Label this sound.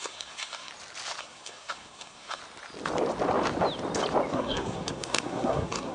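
footsteps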